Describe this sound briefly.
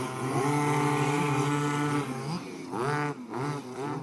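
Small two-stroke petrol engines of 1/5-scale RC off-road trucks, several at once, revving up and down as they race, with a high, buzzing, chainsaw-like tone.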